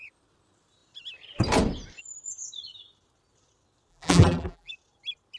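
Small birds chirping in short repeated wavering calls, with two short loud bursts of rushing noise, each about half a second, cutting in about one and a half seconds in and again near four seconds in.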